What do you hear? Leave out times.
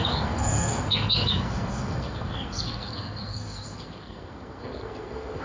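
Small birds chirping in short, high calls over a faint low rumble.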